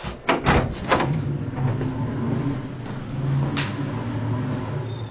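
An interior door being opened, its handle and latch clicking sharply several times about half a second in, with another click a few seconds later. A steady low hum runs underneath.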